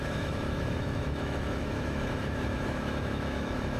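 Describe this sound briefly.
ATV engine running at a steady cruising speed as the machine rides along.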